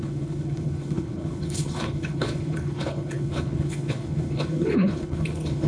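A person chewing a bite of green onion kimchi (pa kimchi), with irregular soft crunching that starts about two seconds in. There is a brief hum from the voice about five seconds in.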